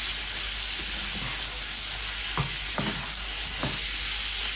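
Chicken breast pieces sizzling steadily in butter and soy sauce in a frying pan while a slotted spatula stirs them. A little past halfway the spatula knocks against the pan three times.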